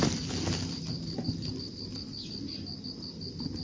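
An insect chirping in a high, rapid, evenly pulsing note that keeps on steadily, with a brief rustling noise at the start.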